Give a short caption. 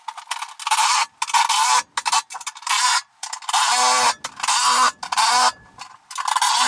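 Small bolts and washers clinking and rattling against a steel ATV plow blade.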